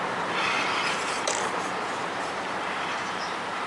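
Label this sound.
RC truck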